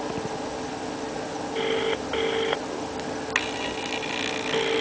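UK-style double-ring ringback tone of an outgoing call not yet answered, played through the small speaker of a homemade Bluetooth headset inside a Star Trek communicator. Two double rings come about three seconds apart, with a single click between them.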